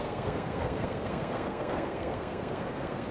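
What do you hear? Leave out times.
Vintage Ferguson tractor's engine running steadily under load as it pulls a two-furrow mounted plough through turf.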